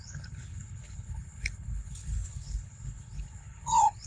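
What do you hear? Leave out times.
Forest ambience.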